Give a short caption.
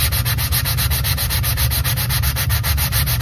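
A valve being lapped into its seat in an Edelbrock aluminum cylinder head: the lapping stick spins the valve back and forth against lapping compound, giving a steady, rapid, gritty grinding rasp. The sound has changed in a way the mechanic reads as the valve lapping in to its seat.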